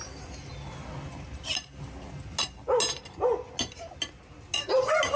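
Dogs crowding a lunch table, giving short whines and yelps, the loudest near the end, among a few sharp clinks like cutlery on a plate.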